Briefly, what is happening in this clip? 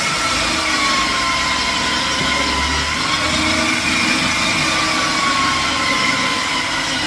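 Electric squash grating machine running steadily as squash is pressed down its feed chute. Its motor whine sags in pitch and recovers several times, with a few light knocks.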